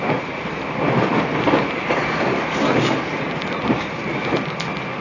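Meitetsu μSKY electric train running along the line, heard from inside the car: a steady rumble with uneven swells and scattered knocks of the wheels over the track.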